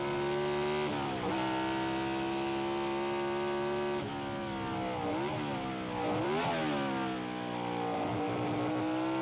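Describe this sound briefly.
1960s Formula One racing car engines revving hard and passing close. The pitch climbs through the gears, drops sharply and climbs again, over and over, with one long falling sweep as a car goes by.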